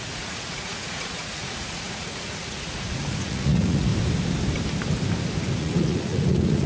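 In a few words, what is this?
thunderstorm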